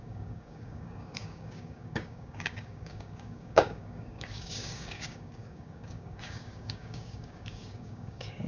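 Small taps and rustles of cardstock handling while liquid glue is applied to a paper mat, with a sharp click a little before the middle as the glue bottle is set down on the desk, then a short rustle of card being picked up and slid into place.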